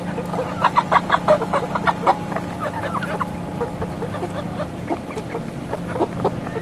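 Young chickens, about eleven weeks old, clucking: a busy flurry of short calls a second and a half to two seconds in, then scattered clucks, over a steady low hum.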